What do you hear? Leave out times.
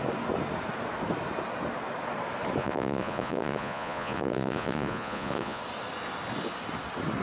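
The twin brushed electric motors and three-blade props of an EasySky micro P-38 RC plane whine in flight, a thin high steady pitch that wavers slightly as the plane moves. Irregular gusts of wind buffet the microphone.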